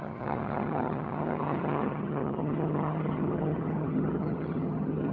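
Military jet flying past, its engine noise a loud, rough rumble that builds over the first few seconds and then holds.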